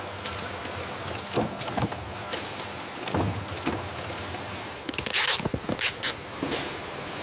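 Packing-line machinery running with a steady hum, broken by clacks and thuds of boxes and mechanisms. A cluster of short noisy bursts comes about four and a half to five and a half seconds in.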